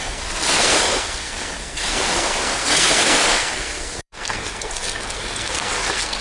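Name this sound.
ocean waves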